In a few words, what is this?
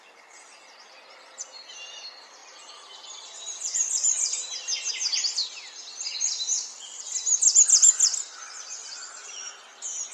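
bird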